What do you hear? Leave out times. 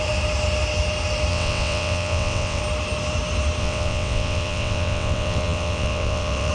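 Boeing 737-800's twin CFM56-7B turbofan engines at takeoff thrust as the jet rolls down the runway, lifts off and climbs away.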